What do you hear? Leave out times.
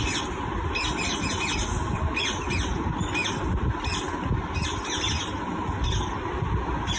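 Parrots squawking: short calls repeated in quick runs, with brief pauses between the runs, over a steady low rumble.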